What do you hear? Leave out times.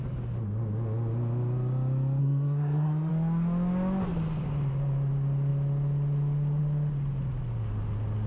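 The turbocharged 4G63 four-cylinder of a built Mitsubishi Lancer Evolution VIII, heard from inside the cabin while driving.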